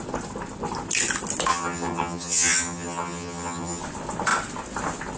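A brown eggshell being pulled apart by hand over a plastic measuring jug: a few short crackles of shell and the wet drop of the egg into the jug.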